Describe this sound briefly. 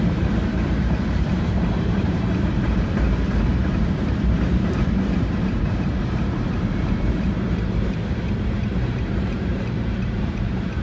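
Freight cars of a mixed freight train, covered hoppers and tank cars, rolling past at a grade crossing: a steady low rumble of steel wheels on rail, heard from inside a car.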